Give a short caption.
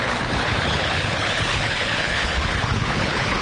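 Lionel O gauge model trains running on three-rail track: a steady rolling rumble and clatter of wheels and cars.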